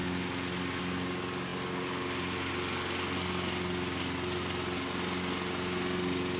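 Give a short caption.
Honda HR 214 SE lawn mower's Honda GXV120 118 cc single-cylinder four-stroke engine running steadily at working speed while mowing grass.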